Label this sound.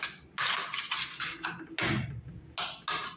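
spoon scraping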